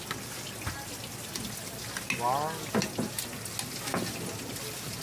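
A steel knife blade scraping and clicking against the pearly inside of a giant green turban snail (yakogai) shell as the meat is pried loose, with a handful of sharp clicks in the middle, over a steady hiss.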